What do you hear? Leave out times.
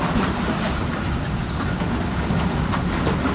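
Pool water splashing from a small child's kicking legs as she swims. It is a steady rushing splash.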